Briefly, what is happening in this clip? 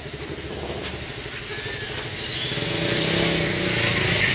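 An engine running steadily.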